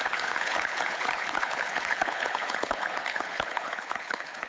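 Audience applause in a large hall: many people clapping steadily, thinning out near the end.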